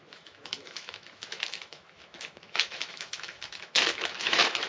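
Clear plastic bag crinkling and crackling as it is handled and pulled open, in scattered crackles at first and growing into louder, denser crinkling about four seconds in.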